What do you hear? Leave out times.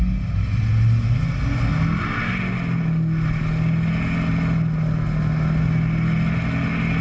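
Duramax turbo-diesel pickup's exhaust from an axle-dump pipe while driving, heard close under the truck, the engine note stepping up and down in pitch as it pulls and eases off, over road and wind noise.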